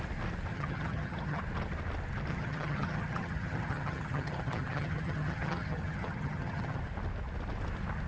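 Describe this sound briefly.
Steady, loud wind buffeting a bicycle-mounted camera's microphone as the bike races at speed.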